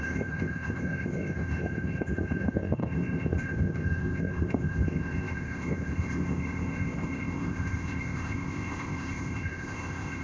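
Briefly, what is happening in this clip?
Freight train of tank cars and boxcars rolling past through a grade crossing: a steady low rumble of wheels on rails, with steady high ringing tones held over it.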